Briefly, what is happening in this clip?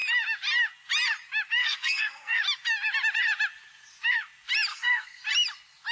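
A flock of gulls calling, many squawking calls overlapping.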